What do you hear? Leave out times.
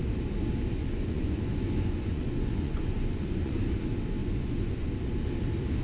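Steady cabin noise inside a Boeing 787 airliner in flight on descent: a deep, even rumble of engines and airflow, with a thin steady whine over it.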